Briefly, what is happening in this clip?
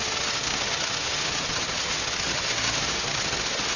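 Steady static hiss with a faint, constant hum underneath: the noise floor of a silent 8mm home movie's transfer, with no recorded sound of the scene.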